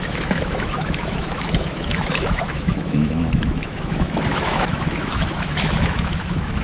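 Shallow seawater sloshing and splashing, with wind buffeting the microphone.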